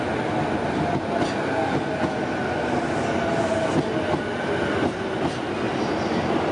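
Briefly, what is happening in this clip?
JR East E233 series electric train rolling past at a station, its wheels clicking sharply and unevenly over rail joints and points.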